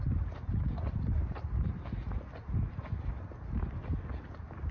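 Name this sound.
footsteps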